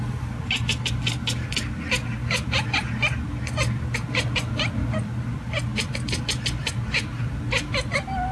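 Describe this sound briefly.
Tabby cat chattering at a magpie outside the window: rapid, irregular clicking bursts from its jaw.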